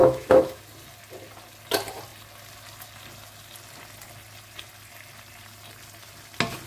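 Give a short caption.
Wooden spatula stirring a wok of pork belly and bamboo shoots frying in red curry paste.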